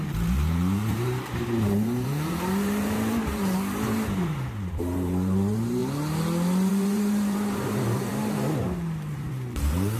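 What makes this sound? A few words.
car engine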